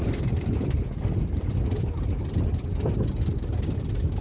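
Vehicle on a rough dirt road, heard from inside: a steady low rumble of engine and road noise.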